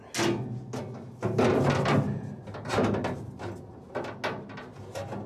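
A drilled aluminium foot plate being set down on a car's bare steel floor pan, clattering and scraping as it is slid into place, then a few lighter knocks as it is nudged straight.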